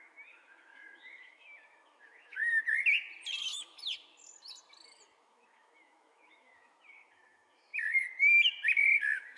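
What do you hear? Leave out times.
Male Eurasian blackbird singing: three phrases of warbling notes, each ending in high, squeaky twitters, with soft twittering in the gaps between them.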